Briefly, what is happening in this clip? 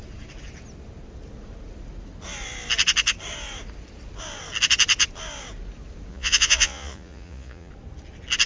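Raven calling: a string of short, harsh croaking caws, often in quick pairs or threes.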